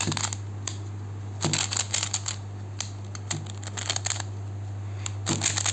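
Plastic clicking and clacking of a FanXin Pyraminx puzzle being turned by hand, in quick bursts of clicks separated by short pauses.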